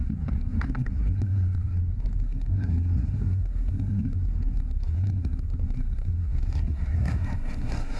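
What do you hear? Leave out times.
Side-by-side UTV engine running under way, with a heavy low rumble.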